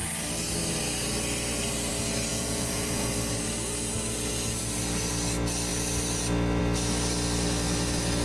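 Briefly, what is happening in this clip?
Compressed-air blow gun hissing steadily as it blasts air through a Motobecane AV7 moped engine's crankcase to clear out gasoline left inside.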